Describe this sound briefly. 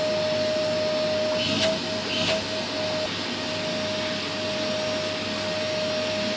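Vacuum cleaner running steadily with a constant whine, its hose nozzle drawn over a lying cat's fur.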